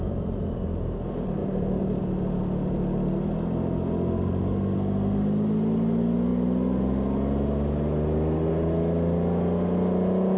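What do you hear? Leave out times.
Motorcycle engine heard from the rider's seat, running on a winding road with its pitch rising and falling with the throttle.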